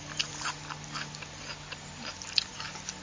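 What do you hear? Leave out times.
Close-up eating sounds: wet chewing clicks and smacks as a person chews beef noodle soup, with a steady faint insect drone behind.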